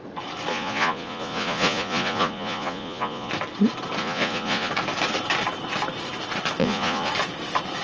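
Battery-powered electric cat-teaser toy running, its wand sweeping about under the fabric cover: a fast, continuous scratchy rustling and clicking with a faint motor hum.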